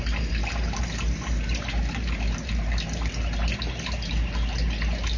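Garden fountain water trickling and splashing steadily, with many small irregular drips.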